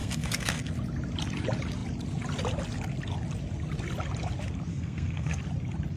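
Shallow seawater sloshing and splashing around a person's legs as he wades, with scattered small splashes over a steady low rumble.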